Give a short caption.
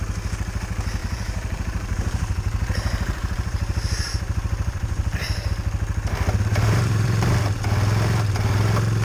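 Yamaha Kodiak 450 ATV's single-cylinder engine running steadily.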